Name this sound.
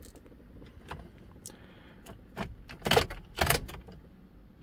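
ignition key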